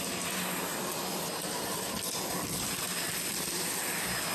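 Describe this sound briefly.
Dyson DC04 De Stijl upright vacuum cleaner running steadily while sucking fluff and grit off a carpet, with scattered crackles.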